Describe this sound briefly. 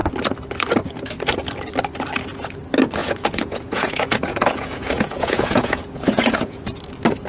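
Cardboard packaging being opened and unpacked: packing tape pulled off the carton, a moulded pulp tray and plastic bags lifted out, in a quick irregular run of crinkles, rustles, scrapes and clicks. A faint steady hum lies underneath.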